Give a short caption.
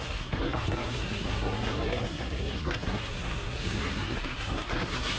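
Steady wind rushing over the microphone of a camera carried on a mountain bike in motion, with rumble and rattle from the tyres and bike on a dirt trail beneath it.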